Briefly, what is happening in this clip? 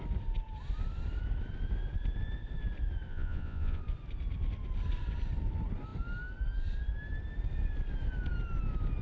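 Wind rumbling steadily on the microphone.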